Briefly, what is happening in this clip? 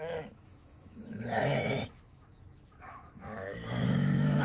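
Birds chirping in short, scattered calls.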